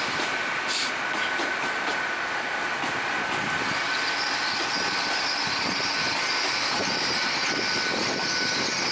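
A GWR Hitachi intercity train rolling along the station tracks, its wheels clicking over the rail joints, with a thin steady high whine throughout. A high hiss grows louder in the second half.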